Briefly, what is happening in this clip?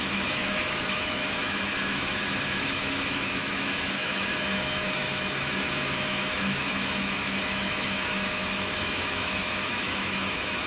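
Service lift in a Vestas V80 wind turbine tower descending, its hoist running with a steady whir and hum.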